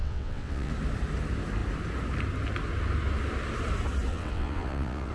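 Motor vehicle traffic on the street: a deep, steady engine rumble, with a few faint ticks.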